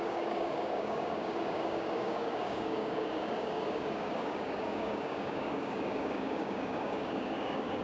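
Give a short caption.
Alstom Metropolis metro train heard from inside the car, running steadily with a rumble of wheels on rail and high electric motor whines.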